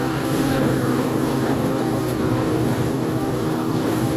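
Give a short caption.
Many honeybees flying around a hive entrance, their wingbeats blending into a steady buzzing drone with several slightly wavering pitches as bees come and go.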